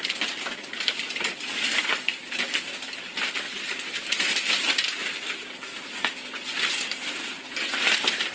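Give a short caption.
Paper pinwheels rustling and crinkling in repeated bursts as they are picked up from a pile and set out.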